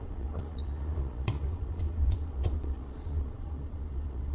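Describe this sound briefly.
Small sharp clicks and taps of hand tools working on a smartphone.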